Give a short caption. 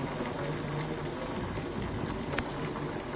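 Stovetop pressure cooker building pressure on a gas burner, with a faint steady bubbling hiss from inside.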